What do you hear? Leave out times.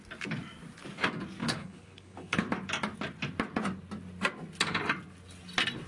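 Irregular metallic clanks, knocks and scrapes as a Toyota Tacoma's steel rear leaf spring pack is worked loose and pulled out from under the truck.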